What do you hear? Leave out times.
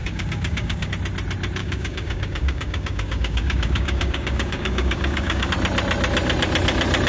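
Ford Mondeo Mk3 2.0 TDCi (FMBA) diesel idling with a steady, rapid knock from its Delphi common-rail injectors.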